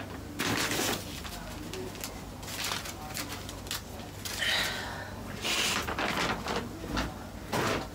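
Brown paper shopping bag rustling faintly in a few short bursts as a garment is pulled out of it.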